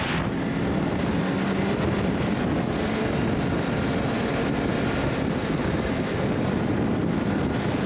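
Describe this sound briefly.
A vehicle's engine running steadily while on the move, with wind noise on the microphone.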